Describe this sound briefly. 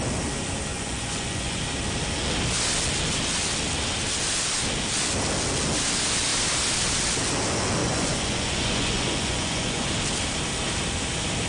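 Loud, steady rush of wind over the onboard camera microphone of a Mini Sky Walker FPV plane in flight, swelling and easing as it banks, with faint steady tones from its electric motor and propeller under the noise.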